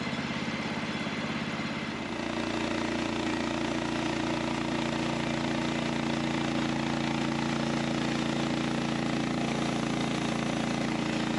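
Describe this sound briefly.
Small gasoline engine on a Norwood LumberMate LM29 portable bandsaw mill idling steadily.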